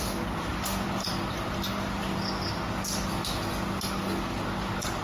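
Cooked crab being eaten by hand: a few small, sharp clicks and cracks of shell being picked apart and chewed, the strongest about a second in, over a steady low hum.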